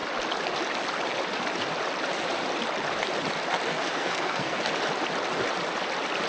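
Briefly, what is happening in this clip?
Shallow river running over rocks and stones, a steady rushing of water heard close up.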